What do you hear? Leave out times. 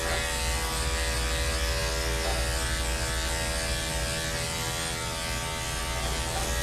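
Corded Andis five-speed dog clipper running with a steady hum while its blade clips a dog's coat.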